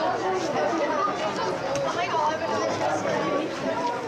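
Many voices calling and shouting over one another: junior footballers and sideline spectators during a contest for the ball, with no single clear speaker.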